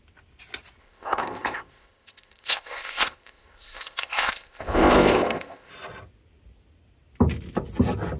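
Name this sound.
knife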